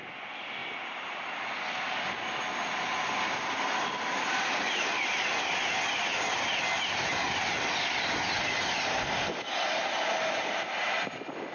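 A train passing on the main line: rushing wheel-and-rail noise that grows louder over several seconds, then drops off sharply about nine seconds in.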